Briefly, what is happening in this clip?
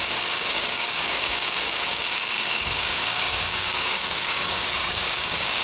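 Biax electric power scraper running steadily, its reciprocating blade scraping metal off the planer's cross slide.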